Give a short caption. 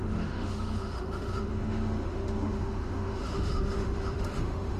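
Boat's outboard motor running steadily at low speed, with a few brief hissy sounds over it.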